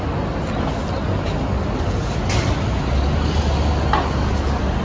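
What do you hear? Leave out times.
City street traffic: a steady wash of passing vehicles.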